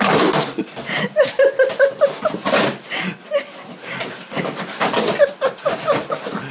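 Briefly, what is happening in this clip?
An English Springer Spaniel tearing and chewing apart a cardboard box, with irregular bursts of ripping and crunching cardboard.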